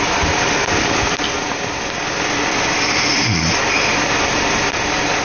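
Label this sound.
snoring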